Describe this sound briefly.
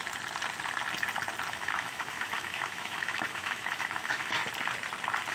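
Pieces of fish frying in hot oil in a skillet.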